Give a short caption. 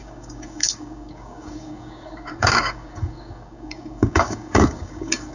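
Hard plastic clicks and knocks from a Dyson DC35 battery pack's casing and cell pack being handled and worked apart by hand.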